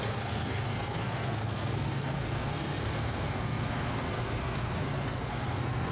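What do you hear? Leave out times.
Heavy military vehicles, tracked armour and army trucks, driving past in a column. A steady low engine drone runs under a whine that rises and falls several times as vehicles go by.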